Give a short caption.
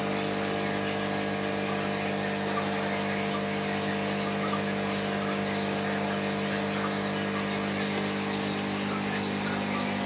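Steady electric hum of aquarium equipment running, with a faint fizzing hiss of bubbles from the air curtain.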